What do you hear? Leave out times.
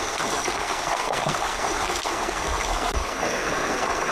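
Shallow stream running over rocks, with scattered sharp knocks and small splashes as stones are lifted and set down in the water. A steady high-pitched tone runs underneath.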